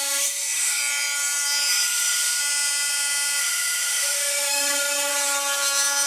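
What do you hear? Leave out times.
Oscillating multi-tool with a plunge-cut blade running steadily as it cuts into model railroad layout scenery: a constant buzz that holds one pitch throughout.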